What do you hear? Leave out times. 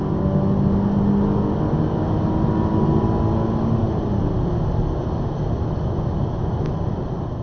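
Holden VF SV6's 3.6-litre V6 under hard acceleration, heard from inside the cabin: the engine note climbs in pitch, drops back at each gear change and climbs again.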